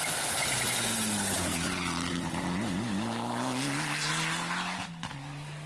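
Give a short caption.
Mitsubishi Lancer Evolution rally car's turbocharged four-cylinder engine revving hard past at close range, its pitch climbing and dropping again and again through gear changes. The sound comes in several separate passes, cut off abruptly between them.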